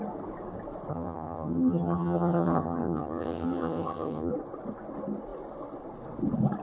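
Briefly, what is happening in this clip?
Scuba diver breathing through a regulator underwater.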